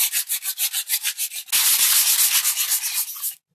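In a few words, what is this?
metal file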